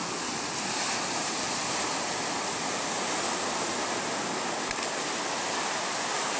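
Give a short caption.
Small surf breaking and washing up a sandy beach.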